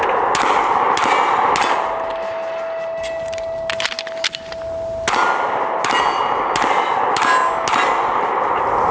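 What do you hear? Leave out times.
FN 510 Tactical 10mm pistol fired in strings at steel targets.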